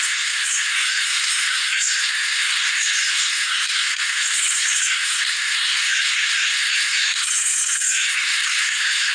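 Small songbirds giving scattered high, thin chips and call notes, with a short rapid high-pitched trill about seven seconds in that is the loudest sound, over a steady hiss.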